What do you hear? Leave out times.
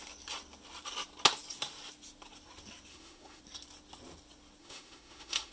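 Small cardboard model-kit box handled and opened by hand: flaps scraping and rustling.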